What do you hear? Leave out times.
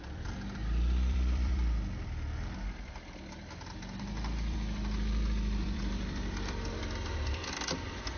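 Off-road vehicle's engine revving up and down in about five repeated swells as it works to climb a slick, muddy slope.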